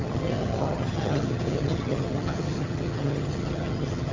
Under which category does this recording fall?
Soundscapes > Urban